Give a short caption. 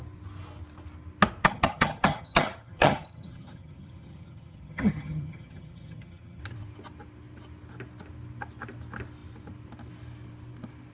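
Handling noise from working on the underside of a plastic-and-metal 3D printer case: scattered clicks and knocks.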